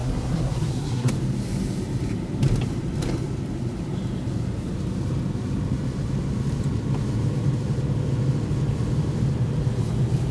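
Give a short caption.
Steady road and engine noise from inside a moving car's cabin.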